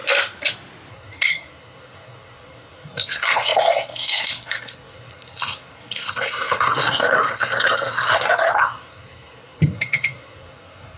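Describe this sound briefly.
A dry gelatin sheet crackling as it is crumpled into a glass.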